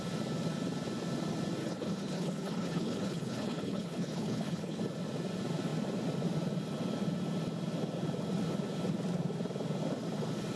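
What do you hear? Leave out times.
Helicopter engine and rotor noise heard from inside the cabin: a steady, loud drone with faint, steady high whine tones above it.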